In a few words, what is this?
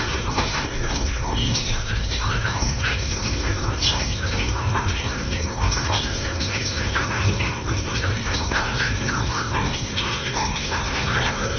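room noise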